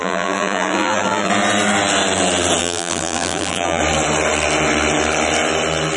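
Speedway motorcycles' 500 cc single-cylinder methanol engines running hard as the pack of riders races round the bend and past. The sound is loudest about two and a half seconds in, and the engine pitch dips and rises as they pass.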